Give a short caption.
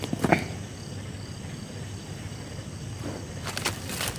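Night insects, crickets among them, trilling steadily in several high, unbroken tones, with scattered rustles of leaves and grass being pushed aside.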